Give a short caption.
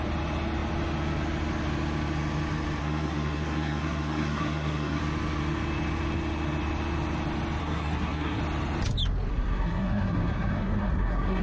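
JCB Fastrac tractor engine running steadily while driving and spraying, a continuous drone.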